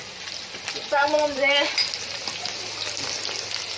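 Chopped greens, herbs and chillies sizzling in hot oil in a steel kadai, a steady hiss with fine crackles. A person's voice calls out briefly about a second in, louder than the frying.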